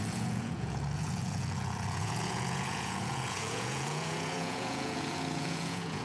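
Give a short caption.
Several demolition derby cars' engines revving up and down at once, overlapping with one another, over a constant din.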